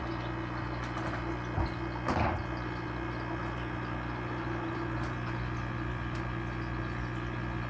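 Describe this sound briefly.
Steady hum of aquarium pump equipment with a faint wash of moving water.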